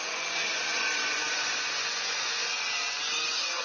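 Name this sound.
cut-off disc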